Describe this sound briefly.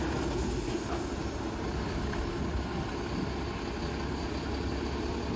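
Mack LEU garbage truck with a McNeilus Atlantic front-loader body.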